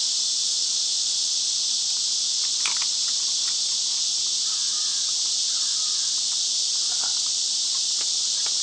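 Steady high-pitched buzzing of an insect chorus, with a sharp click about two and a half seconds in and a few faint clicks and knocks later.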